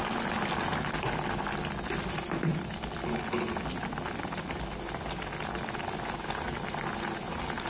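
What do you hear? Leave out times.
Chillies, tomatoes and fish bubbling and sizzling in oil and water in a wok, with scattered sharp pops.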